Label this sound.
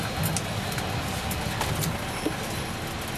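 bus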